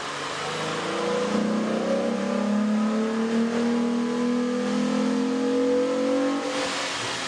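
Jeep Wrangler 3.8-liter V6 fitted with a K&N performance air intake, run under load on a chassis dynamometer. The engine note climbs steadily in pitch from about one and a half seconds in, then drops off near the end.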